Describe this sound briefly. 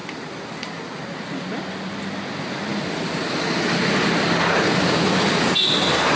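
Street traffic.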